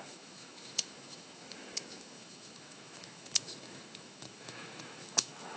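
Hard plastic parts of a Hasbro Transformers Prime Beast Hunters Megatron action figure clicking as it is handled and its parts are moved, a handful of separate sharp clicks spread a second or so apart, the loudest two near the end.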